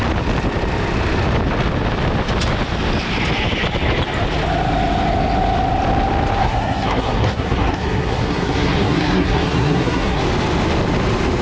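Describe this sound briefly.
Go-kart engine heard from on board the kart, its pitch rising and falling repeatedly over a steady rush of noise as the kart is driven at speed.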